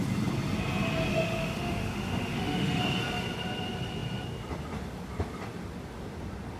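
Melbourne X'Trapolis 100 electric suburban train pulling away from the platform: a rumble of wheels on rail with a whine from its traction motors that fades as it leaves. Two short clicks come near the end.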